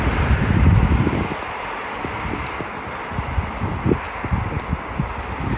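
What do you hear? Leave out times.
Road traffic passing.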